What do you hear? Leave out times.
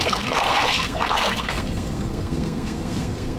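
Farm poultry calling in loud, short, rough bursts.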